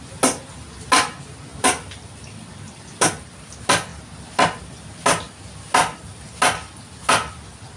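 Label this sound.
wood chopping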